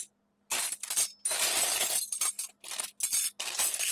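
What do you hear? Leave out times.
Small craft supplies and embellishments being handled and sorted, in irregular bursts of rustling and clattering with short pauses between, over a faint steady electrical hum.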